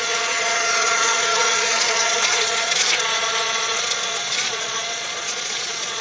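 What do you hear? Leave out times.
Homemade paper RC boat's 540-class electric motor and propeller running with a buzz like a bee or fly.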